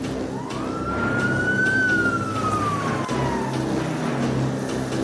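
Police siren wailing in a slow rise and fall: it climbs to a high held note, sinks gradually, and starts climbing again near the end. Vehicle engines run underneath as the police convoy drives past.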